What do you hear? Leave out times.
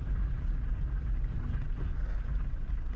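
Steady low rumble of a moving car's engine and tyres on a wet road, heard from inside the cabin as a dashcam picks it up.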